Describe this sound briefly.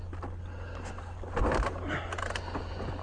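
Kick-start attempt on a Honda XR600R single-cylinder engine.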